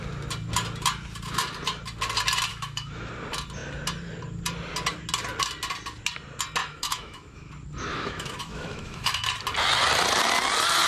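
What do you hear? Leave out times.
Mini cordless electric chainsaw cutting cempedak branches: a dense run of crackles and snaps of wood.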